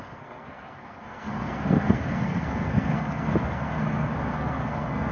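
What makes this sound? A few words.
truck engine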